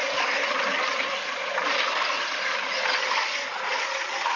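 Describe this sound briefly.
Radio-controlled scale crawler driving hard through thick mud and water: loud, steady churning of spinning tyres in the mud together with the drive motor running.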